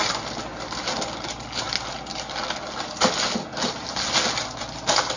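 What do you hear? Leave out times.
Silicone spatula pressing and scraping stiff cake batter into a parchment-lined tin, the baking paper crinkling under the hand, in irregular rustles and scrapes.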